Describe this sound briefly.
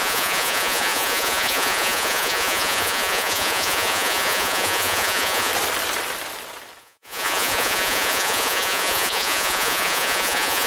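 Recorded rain falling steadily, with scattered sharp drop ticks.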